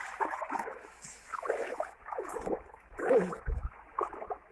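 Shallow seawater sloshing and splashing in uneven strokes as a person wades through it, dragging a long mesh bag of shells alongside.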